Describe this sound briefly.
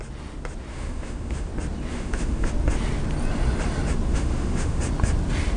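Dry flat paintbrush scrubbing white acrylic onto canvas in a quick series of short scratchy strokes.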